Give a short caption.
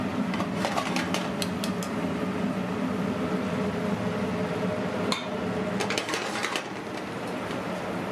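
Mushrooms sizzling in sauce in a stainless steel sauté pan over a gas burner, with the pan rattling on the grate as it is shaken and a metal spoon clinking and scraping against it.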